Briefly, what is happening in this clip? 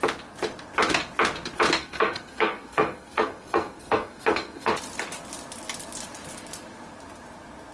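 Kitchen knife chopping sliced ham on a plastic cutting board.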